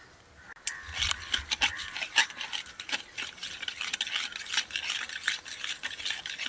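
Coiled-spring whisk beating eggs in a plastic bowl: quick, rattling and scraping strokes of the wire coil through the eggs and against the bowl, starting about a second in.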